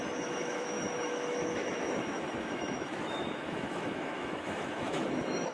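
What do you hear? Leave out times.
Steady mechanical running noise from a steel-coil servo feed line in a workshop.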